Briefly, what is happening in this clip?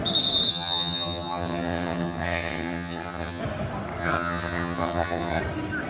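Wrestling-mat thuds from bodies and feet under indistinct shouting from coaches and spectators in a large gym.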